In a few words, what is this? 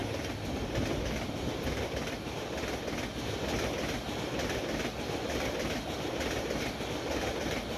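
train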